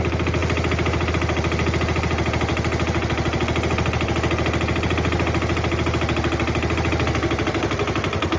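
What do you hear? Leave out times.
Mahindra Yuvraj 215 tractor's single-cylinder diesel engine running steadily as the tractor drives, a fast, even chugging beat.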